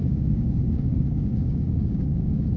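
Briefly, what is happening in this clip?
Steady low rumble inside an airliner cabin.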